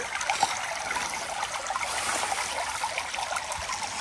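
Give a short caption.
Small creek trickling steadily.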